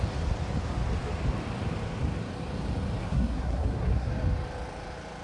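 Wind buffeting the microphone at the seashore, a loud, uneven low rumble over surf, with a faint steady hum behind it; the buffeting eases about four and a half seconds in.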